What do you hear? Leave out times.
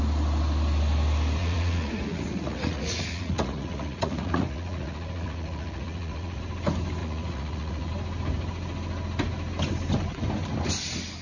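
Front-loader garbage truck with a carry-can cart attachment.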